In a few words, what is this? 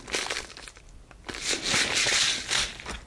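plastic bag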